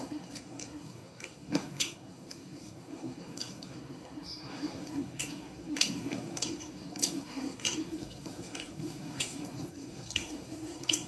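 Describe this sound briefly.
Wet chewing and lip-smacking of a person eating rice and chicken curry by hand, with the squish of fingers mixing the rice on the plate: many short, sharp wet clicks over a steady low hum.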